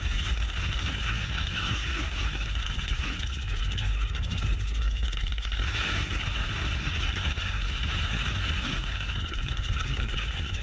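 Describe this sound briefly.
Helicopter in flight, heard from inside an open cabin: steady rotor and engine noise under a heavy low rumble of wind on the microphone.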